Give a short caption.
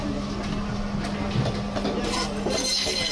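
Electric band saw running with a steady hum while katla carp is pushed through its blade.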